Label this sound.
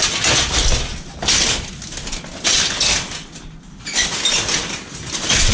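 footsteps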